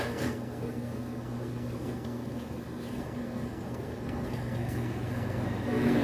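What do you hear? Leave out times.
A steady low hum from a running motor or appliance.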